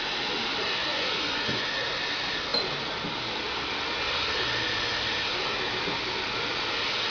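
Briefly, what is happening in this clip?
Handheld hair dryer running steadily at close range while blow-drying hair, a continuous rush of air with a faint high whine.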